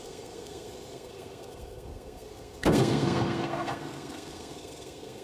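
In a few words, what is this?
rifle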